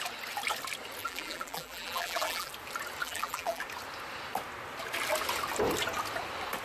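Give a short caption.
Water sloshing and dripping as hands wash pieces of fish in a metal pot of water, with irregular small splashes.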